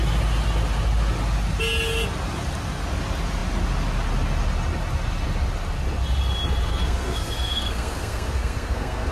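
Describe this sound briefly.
Steady road and engine rumble inside a moving vehicle in traffic, with short horn toots from surrounding traffic several times.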